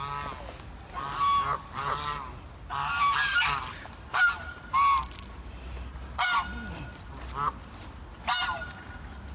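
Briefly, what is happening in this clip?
Birds calling with short honking calls, many of them in an irregular series, several much louder than the others.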